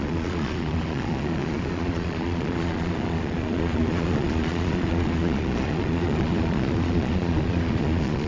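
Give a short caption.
CSX mixed manifest freight train rolling steadily past, a loud, continuous rumble of freight cars and wheels on the rails.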